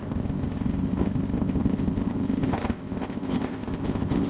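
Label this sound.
PTAC unit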